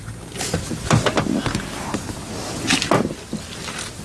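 Sharp knocks and thumps, the loudest about a second in and about three seconds in, with lighter clicks and rustling between.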